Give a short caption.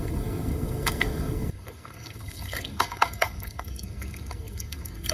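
Water sloshing and dripping as hands move plastic toy guns about in shallow water.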